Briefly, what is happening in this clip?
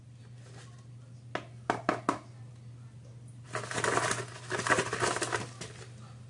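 Cinnamon shaken from a plastic shaker bottle over sliced apples in a plastic container, with the container handled.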